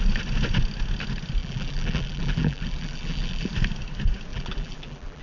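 Gravel bike rattling and knocking over rough, overgrown singletrack, picked up by a camera mounted on the handlebars: a low rumble with irregular jolts and clatter.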